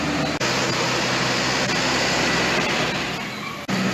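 Tractor engine running steadily as it pulls a water tanker, with two brief breaks in the sound.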